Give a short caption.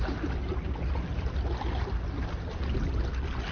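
Wind buffeting the microphone with a steady low rumble, over small sea waves lapping and trickling against the rocks of a jetty.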